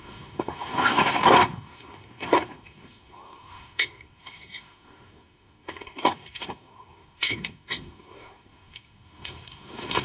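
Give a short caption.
Hand tools clicking and clinking on metal while a drum-brake backing plate is bolted onto the truck's axle: a run of small quick clicks.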